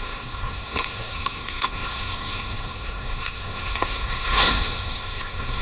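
Steady high-pitched drone of insects, with one sharp click a little over one and a half seconds in and a few fainter ticks.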